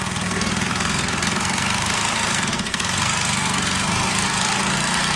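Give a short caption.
Scattered knocks and clicks.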